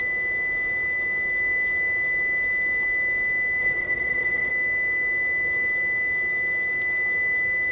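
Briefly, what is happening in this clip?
Solar inverter's alarm buzzer sounding one continuous high-pitched tone.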